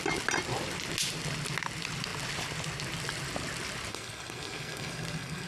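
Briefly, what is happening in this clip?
Raw whole chicken being cut with a knife and pulled open by hand: scattered wet clicks and crackles over a steady hiss.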